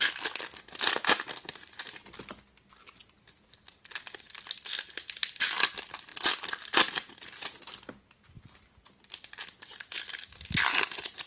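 Foil wrappers of Topps baseball card packs crinkling and being torn open, with cards rustling as they are pulled out, in irregular bursts with two short lulls.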